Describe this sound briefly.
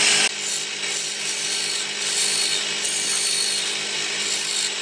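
Hand turning chisel cutting and scraping a spinning wooden vase blank on a wood lathe, a continuous rasping over the lathe motor's steady hum. The sound changes abruptly a few times.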